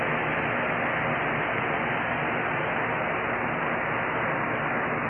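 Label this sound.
noise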